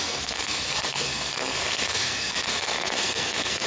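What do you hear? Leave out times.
Gummy bears sizzling and crackling loudly under freshly poured molten copper as they melt, smoke and burn.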